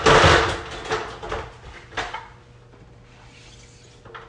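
A light ladder being handled and set in place: a loud clatter in the first second, then a few smaller knocks.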